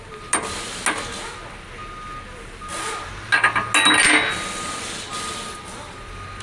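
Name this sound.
hand tools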